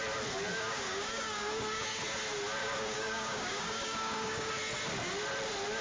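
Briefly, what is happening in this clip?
Shortcar's motorcycle engine revving hard and held near the top of its range, with its pitch wavering and dropping sharply a few times, over the hiss of rear tyres spinning on asphalt in a smoky burnout.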